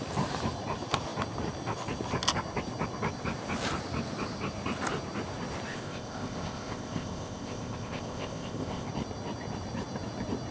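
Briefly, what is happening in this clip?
Dog panting fast and rhythmically.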